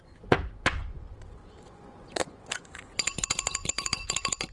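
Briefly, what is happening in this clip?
A few sharp taps as eggs are cracked over a ceramic bowl.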